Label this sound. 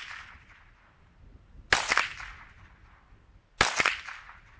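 rifle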